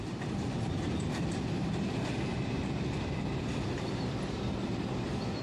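R142 subway trains running on an elevated steel structure: a steady loud rumble with wheels clattering over the rail joints. Faint short wheel squeals come in near the end.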